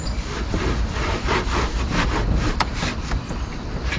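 A cloth rag scrubbing grime off a window frame in quick, irregular strokes, easing off near the end.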